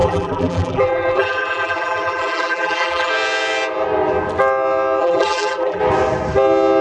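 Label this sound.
train horn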